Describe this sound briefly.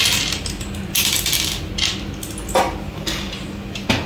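Scattered light clicks and rustles of handling, a small box and the phone being moved about.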